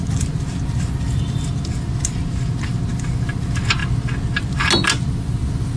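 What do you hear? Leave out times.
Socket ratchet clicking as a 30 mm socket unscrews a car's rear hub nut.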